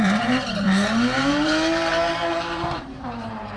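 Classic BMW coupé's straight-six revving hard as it launches off the start line, its tyres squealing in wheelspin. The engine note dips briefly, then climbs steadily for about two seconds and falls away with the squeal a little past two and a half seconds in.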